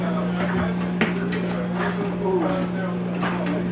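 Several people talking at once in a confined space over a steady low hum, with one sharp knock about a second in.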